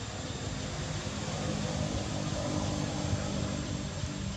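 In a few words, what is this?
vehicle engine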